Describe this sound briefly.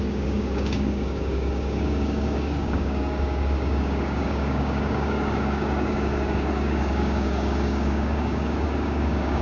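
Doosan wheeled excavator's diesel engine running steadily while the bucket digs into the soil.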